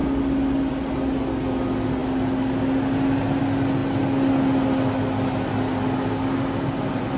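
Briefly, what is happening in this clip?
Small petrol engine of lawn-care equipment running steadily at a constant pitch.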